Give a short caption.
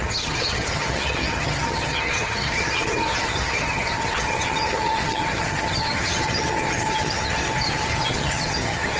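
Outdoor ambience of many small birds chirping, short scattered calls over a steady background hiss.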